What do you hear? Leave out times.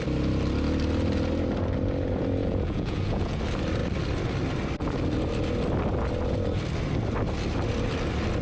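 Off-road go-kart's engine running steadily as it drives along a sandy dirt trail, its pitch shifting a few times as the speed changes, with a low rumble underneath.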